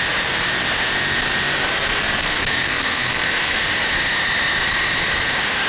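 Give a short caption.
Big-block Chevrolet V8 of a dirt modified race car running hard under racing load, heard from an onboard camera in the car. Loud and steady throughout, with little rise or fall in pitch.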